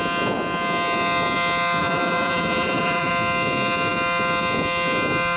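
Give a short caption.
ACA Allertor 125 dual-tone (9/12-port) rotating siren sounding a steady Alert signal: a sustained two-note chord held at constant pitch, its loudness swelling and easing gently as the rotating horn sweeps.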